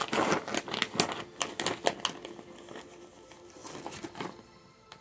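Plastic pouch of Greenies cat treats crinkling as it is handled, a quick run of rustles that fade out about four seconds in.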